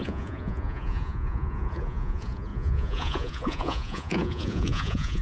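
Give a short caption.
Water splashing and sloshing beside a kayak over a steady low rumble.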